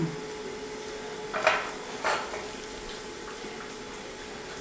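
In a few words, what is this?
spatula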